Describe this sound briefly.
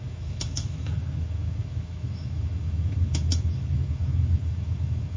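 Computer mouse clicking a few times, singly and in quick pairs, over a low steady hum.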